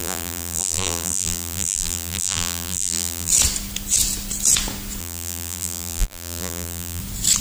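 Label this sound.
carving knife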